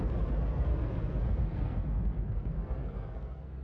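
Hydrogen–oxygen rocket engine firing on a static test stand: a continuous, very loud roar with heavy low rumble, thinning out slightly near the end.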